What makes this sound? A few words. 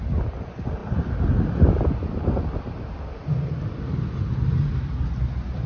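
wind noise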